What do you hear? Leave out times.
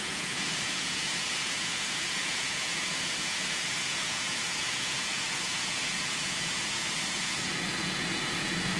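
Two steam locomotives, LMS 3F tank 47406 and BR Standard Class 2 78018, working slowly past coupled to a train, with a heavy rumble.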